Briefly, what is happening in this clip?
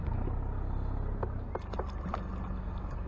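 A steady low rumble.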